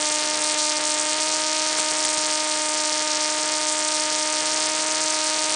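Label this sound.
electric motor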